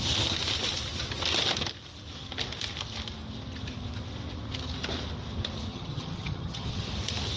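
Automatic car wash heard from inside the car: hanging cloth strips and water swishing and slapping across the windshield, loudest in a burst about half a second in, then scattered slaps over a low steady hum.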